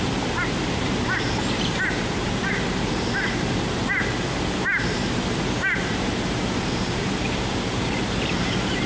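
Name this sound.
goose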